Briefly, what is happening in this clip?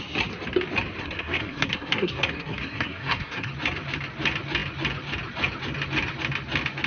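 Small boat engine running steadily with a rapid, even knocking beat.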